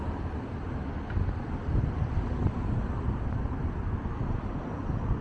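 Street traffic noise with wind buffeting the microphone, as a car drives past and away.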